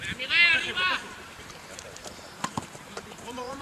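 A loud shout from a football player about half a second in, followed by a few short, sharp knocks and quieter calling near the end.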